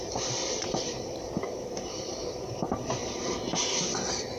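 Pencil drawing on paper: faint steady scratching of the lead, with several short sharp taps as the pencil touches down.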